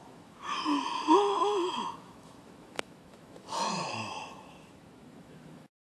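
A person's voice sighing twice, long and breathy, the first sigh carrying a wavering hum. There is a sharp click between the sighs, and the sound cuts off abruptly near the end.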